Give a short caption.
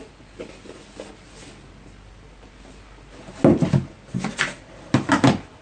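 Scattered knocks, thuds and rustles of a cardboard MacBook Pro box, its lid and paper inserts being handled on a table.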